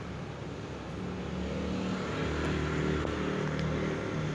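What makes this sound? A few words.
background noise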